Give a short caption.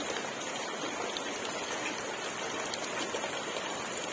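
Water pattering and splashing steadily onto the surface of a fish pond, with no breaks.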